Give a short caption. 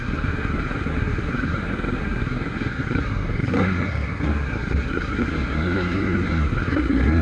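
Dirt bike engines running at high revs up a steep hill climb, a steady distant drone.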